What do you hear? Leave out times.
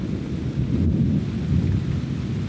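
Rolling thunder rumbling continuously, swelling and easing in waves, with rain falling.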